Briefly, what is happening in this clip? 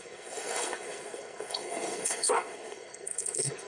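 Hands and small fly-tying tools working at a vise: scattered soft clicks and rustles over a faint steady hiss.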